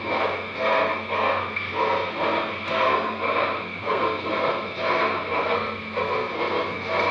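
Model railroad freight cars rolling past on the track, a steady running clatter that swells and fades in a regular rhythm about once a second.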